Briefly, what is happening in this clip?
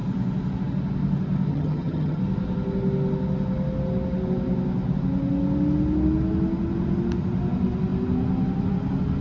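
Electric S-Bahn train running, heard from inside the carriage: a steady rumble of wheels and running gear under the whine of the electric traction motors.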